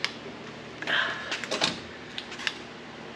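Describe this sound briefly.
Scattered sharp metallic clicks and clanks of hand tools, about a dozen at uneven spacing.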